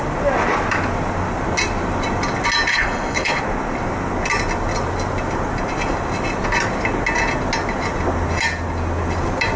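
Light metal clicks and clinks, about ten spread irregularly, from a hex key and a free-float handguard rail being handled while the rail's clamping set screws are tightened a little at a time.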